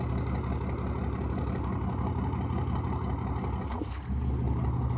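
Princess 414 motor yacht's twin diesel engines idling steadily while the mooring lines are made fast, with a brief dip in the sound about four seconds in.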